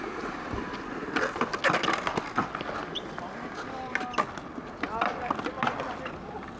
Walter-Friedrich-Str., Berlin Buch, Deutschland - skaterpark
Berlin Buch, the former derelict and abandoned skater park has been renovated. Though fenced because of Corona lockdown, many young people are practising on this Sunday afternoon in spring.
(Sony PCM D50)
19 April 2020